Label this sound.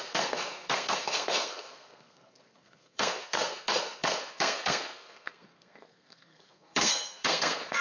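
pistol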